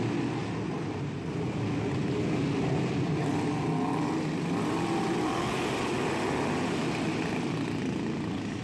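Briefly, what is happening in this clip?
Several racing riding lawnmower engines running hard as the mowers circle the track, their pitch wavering up and down as they speed along and pass.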